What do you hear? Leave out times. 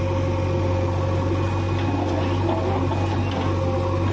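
JCB backhoe loader's diesel engine running steadily under hydraulic load as the backhoe digs soil and dumps it into a trailer, with a few clunks now and then.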